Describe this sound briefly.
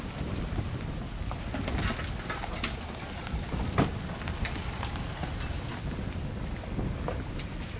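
Suzuki 4x4s crawling slowly down an overgrown dirt track.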